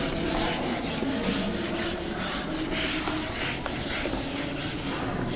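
Handheld whiteboard duster rubbing across a whiteboard in repeated back-and-forth wiping strokes as a drawing is erased.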